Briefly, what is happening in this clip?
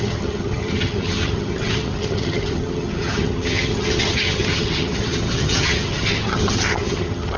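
A steady low hum with a few pitched lines, overlaid by scattered faint clicks and light taps.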